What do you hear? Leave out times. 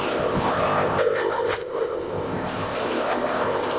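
Race car engines running hard on the circuit, their pitch rising and falling as the cars accelerate, shift and pass.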